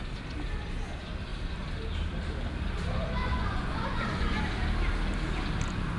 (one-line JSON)
{"title": "Chongqing Park, Banqiao Dist. - in the Park", "date": "2017-04-30 17:18:00", "description": "in the Park, sound of the birds, traffic sound, Child", "latitude": "25.00", "longitude": "121.47", "altitude": "19", "timezone": "Asia/Taipei"}